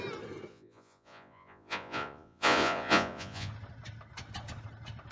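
A few sharp knocks and a short loud rush of noise, then, from a bit past halfway, an old truck engine running with a low steady hum and rapid ticking after being hand-cranked.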